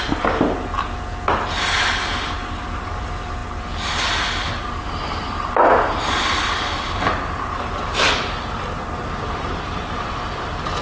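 Hand pump on a fluid extractor being worked to pull a vacuum and draw fluid out of the motorcycle, slow strokes about every two seconds, each a hissing, rasping whoosh. A sharp knock about five seconds in.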